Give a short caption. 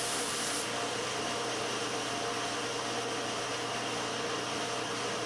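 Sata MiniJet mini spray gun hissing as it sprays urethane clear coat.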